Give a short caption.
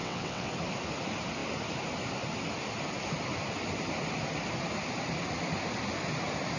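Mountain brook cascades rushing over rock ledges: a steady, dense sound of falling water that gets a little louder as it goes.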